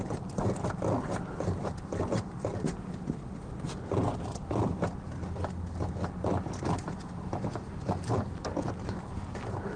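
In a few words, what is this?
hand tools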